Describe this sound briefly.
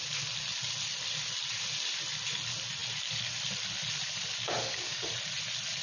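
Pork, prawns and squid sizzling in a hot wok while a metal spatula stirs and scrapes against the pan.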